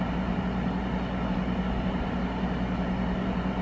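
Steady low hum with a faint hiss: the lecture room's background noise picked up by the classroom microphone.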